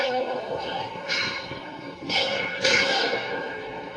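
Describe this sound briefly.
Temple bells struck by hand again and again, about six strikes at uneven intervals, each ringing on with several steady tones and fading before the next.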